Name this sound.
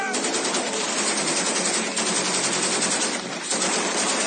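gunfire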